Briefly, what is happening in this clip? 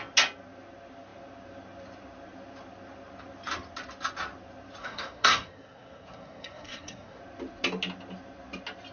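Plasma-cut steel pieces clinking and clattering against the cut sheet and the steel slats of a CNC plasma table as they are knocked free and lifted out by hand. The knocks come singly and irregularly.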